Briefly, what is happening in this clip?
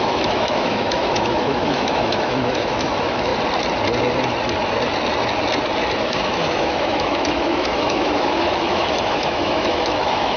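A long G scale model freight train of hopper cars rolling past on outdoor track: a steady rumble of wheels on rail, with frequent sharp clicks.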